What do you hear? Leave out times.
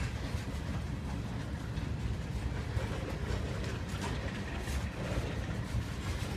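Freight train boxcars rolling past close by: a steady rumble and rattle of steel wheels on the rails.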